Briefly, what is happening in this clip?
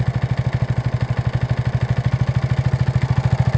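Briggs & Stratton 3.5 HP single-cylinder four-stroke lawn mower engine running steadily at idle in -15C cold.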